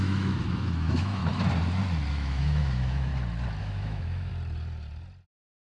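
Engine of an off-road buggy built on a donor car's engine and gearbox, running steadily under way. It fades and then cuts off abruptly about five and a half seconds in.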